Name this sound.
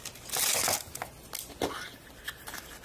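foil wrapper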